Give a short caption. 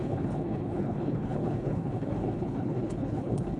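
Airliner turbofan engines heard from inside the cabin, from a seat right beside them: a steady, unbroken drone with a few steady humming tones in it.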